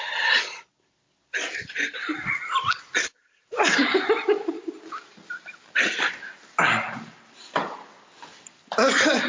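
A person laughing hard in several separate bursts, with breathy gasps and short silent breaks between.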